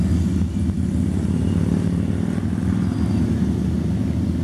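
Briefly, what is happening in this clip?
A string of cruiser motorcycles riding past one after another, their engines running steadily, the sound swelling and fading as each one goes by.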